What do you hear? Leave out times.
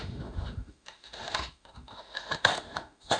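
Boxes and packaging being rummaged through and pulled off a pallet: irregular crinkles, crackles and light knocks.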